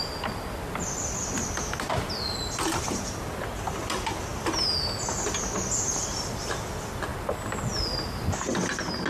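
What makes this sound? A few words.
bird and cookware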